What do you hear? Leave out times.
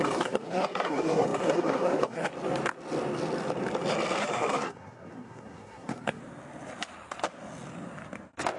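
Skateboard wheels rolling over concrete pavement with a steady, loud rolling noise, broken by sharp clacks of the board.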